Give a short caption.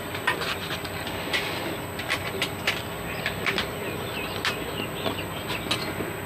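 Irregular light clicks and taps of hands handling a Samsung J7 Prime's lifted display against its metal midframe, over a steady faint hiss.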